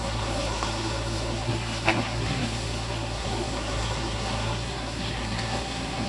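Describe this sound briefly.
Diesel engine of a JCB 3DX backhoe loader running steadily as the backhoe digs earth and loads it into a tractor trolley, with the tractor's engine running alongside. A few sharp knocks from the bucket and dropping rocks and soil come through.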